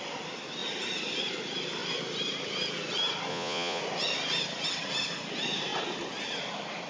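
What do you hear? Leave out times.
Dense outdoor ambience.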